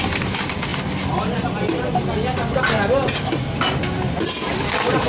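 Brown wrapping paper rustling and being folded around a portion of kupat tahu, with scattered light clicks and knocks of utensils on the counter. A short, loud rustle about four seconds in is the loudest sound.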